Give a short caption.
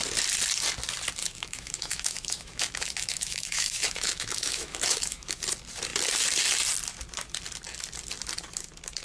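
Trading-card pack wrappers crinkling and tearing open, mixed with the light clicking of a stack of cards being handled and flipped through.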